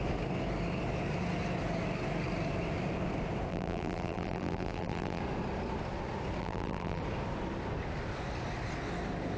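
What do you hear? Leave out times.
A 6.5 hp go-kart engine running, heard from on board the kart.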